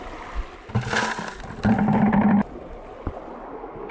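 Water sloshing and splashing as gold-sluice mats are pulled out and rinsed into a bucket during a sluice cleanout, with a short low hum just after the middle.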